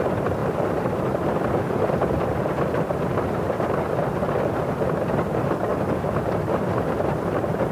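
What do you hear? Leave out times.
Steady rain falling: an even, muffled rush with no single drops or thunderclaps standing out.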